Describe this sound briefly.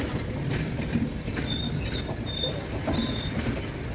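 Train wheels running on the rails, heard from the open door of a moving coach: a steady rumble with irregular clattering knocks over rail joints and points.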